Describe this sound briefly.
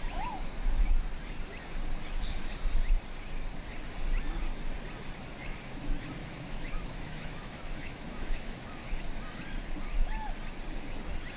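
Outdoor ambience.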